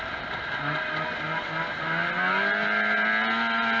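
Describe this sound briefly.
Vintage 340cc stock-class racing snowmobile's two-stroke engine, heard onboard.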